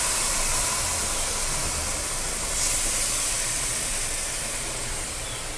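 Water and moringa drumsticks poured into a hot pan of fried coconut-peanut masala, sizzling and hissing steadily and slowly dying down.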